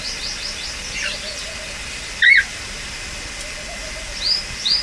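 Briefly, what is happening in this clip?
Lorikeets calling.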